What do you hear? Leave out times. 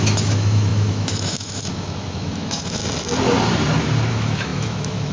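Stick (arc) welder laying short tack welds on a steel sliding-gate latch.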